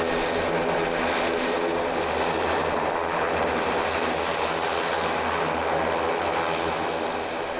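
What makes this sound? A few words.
turboprop engine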